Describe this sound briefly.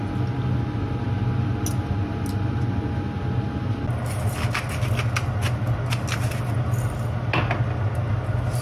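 Clinks and taps of a utensil against a glass bowl and a stainless steel pan as udon noodles and fish cake go into the broth, over a steady low kitchen hum.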